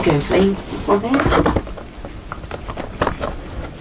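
A cardboard box being handled and cut open with a knife: a few sharp clicks and scraping ticks, louder about one and a half seconds in, with a faint low murmuring voice near the start.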